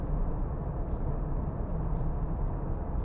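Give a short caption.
Steady road noise of a car driving on a paved road, heard from inside the cabin: tyres and engine together as an even, deep rumble.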